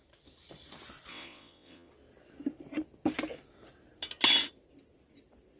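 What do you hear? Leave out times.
Cutlery and dishes clinking and knocking in scattered light taps.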